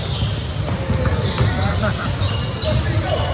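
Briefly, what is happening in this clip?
Basketball dribbled and bouncing on a hardwood gym court during a game, a string of sharp knocks, with short high sneaker squeaks and spectators talking in the echoing hall.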